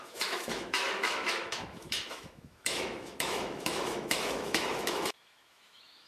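Rapid hammer blows on a corrugated roofing sheet, about three or four strikes a second, nailing the sheet down. The hammering stops abruptly about five seconds in.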